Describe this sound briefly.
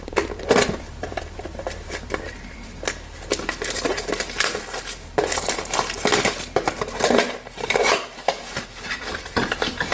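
Plastic wrapping crinkling and tearing as a trading card box is unwrapped and opened, with foil card packs handled and set down on a hard table.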